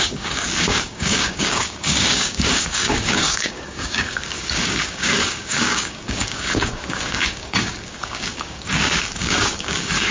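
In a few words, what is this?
seasoned laver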